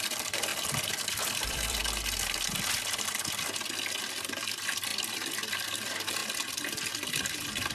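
Water running steadily from an outdoor wall tap into a plastic tub, with small splashes of clothes being scrubbed by hand in a bucket of water.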